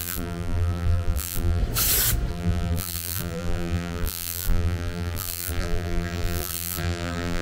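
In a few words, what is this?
spray can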